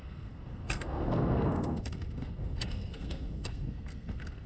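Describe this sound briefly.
Wind buffeting an action camera's microphone in the air under a parasail.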